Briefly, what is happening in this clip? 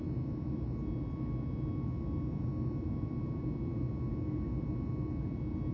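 Cabin noise inside a Boeing 737 MAX 8 climbing after takeoff: a steady deep rumble of airflow and its CFM LEAP-1B turbofans at climb power, with a thin steady whine above it.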